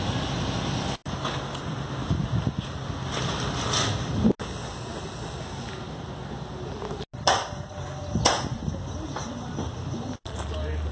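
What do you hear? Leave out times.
Low wind noise on the microphone with indistinct voices now and then, broken by four brief dropouts to near silence.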